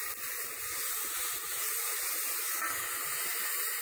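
Spiced onion and ginger-garlic paste sizzling steadily in hot oil in a pressure cooker pan while a steel spoon stirs it, with one short clink of the spoon a little under three seconds in. The masala is being fried until its raw smell is gone.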